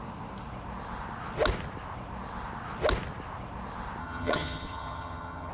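Golf iron striking balls: three sharp cracks about a second and a half apart, the last followed by a brief high shimmer.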